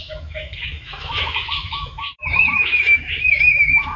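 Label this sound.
watercock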